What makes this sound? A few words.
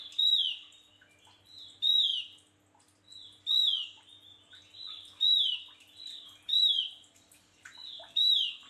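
white-eye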